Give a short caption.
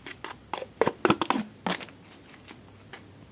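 Thin protective plastic film being peeled off an acrylic case plate.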